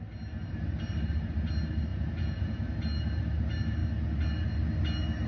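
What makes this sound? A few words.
freight train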